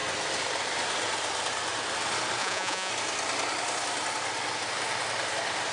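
Tank engines running as a column of tanks drives past on the street, a steady, dense din without pauses.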